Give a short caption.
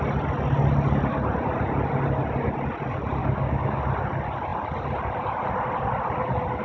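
A vehicle engine idling steadily.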